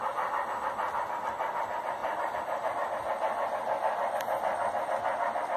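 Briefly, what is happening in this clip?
HO scale model trains running on the track.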